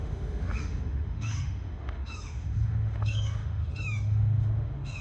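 A bird calling outdoors: a series of short, high calls, each sliding downward in pitch, repeated about once a second, over a low rumble that swells midway.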